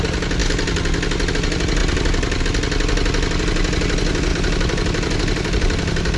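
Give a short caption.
Two-wheel walking tractor's single-cylinder diesel engine running steadily with a fast, even chugging as it pulls a loaded trailer.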